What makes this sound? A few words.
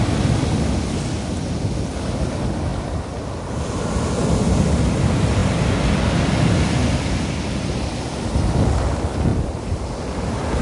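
ocean waves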